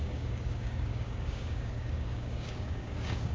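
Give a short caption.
Steady low rumble under a hiss of outdoor noise, with a few short clicks.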